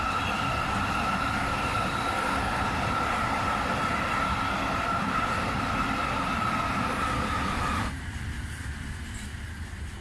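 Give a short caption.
Kelana Jaya Line LRT train heard from inside the car, running with a loud, steady rumble and a steady high whine.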